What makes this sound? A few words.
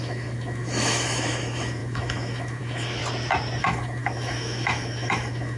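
makeup items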